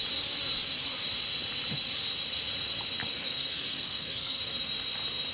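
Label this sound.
insects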